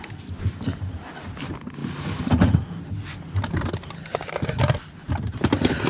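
Scattered clicks and knocks of a bass boat's carpeted deck hatch being lifted open and tackle being handled in the storage compartment beneath.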